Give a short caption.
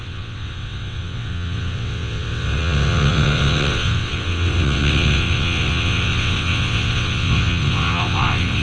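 Kawasaki ZRX1200 inline-four motorcycle engine running under way, its pitch falling and rising with throttle through the bends.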